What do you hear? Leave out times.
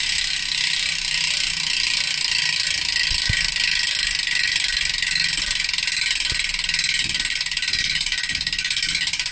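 Freewheel of a 2016 Bontrager Aeolus 5 rear wheel with DT Swiss hub internals, buzzing as the wheel spins: a dense, high-pitched ratchet buzz.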